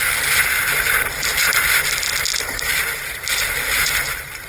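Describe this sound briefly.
Gusty snowstorm wind hitting the microphone, a rushing noise with a low rumble that swells and falls in gusts.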